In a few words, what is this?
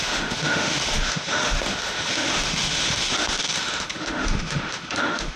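footsteps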